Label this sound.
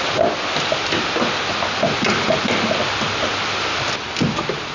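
engine bay work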